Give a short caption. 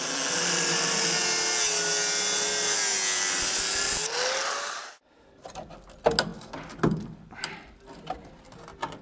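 Angle grinder with a cutting wheel slicing through the steel rocker panel of a classic Chevy/GMC pickup cab. There are four stretches of cutting, each ending abruptly, and the motor's whine sags and wavers in pitch as the wheel bites into the metal.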